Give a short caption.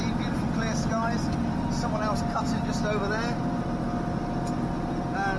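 John Deere tractor engine running steadily under load while mowing grass, heard from inside the cab, with the mower running behind.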